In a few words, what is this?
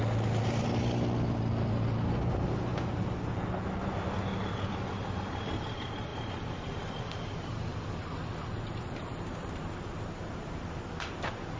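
traffic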